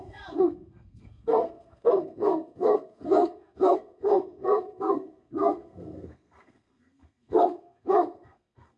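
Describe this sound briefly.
Tibetan Mastiff barking aggressively.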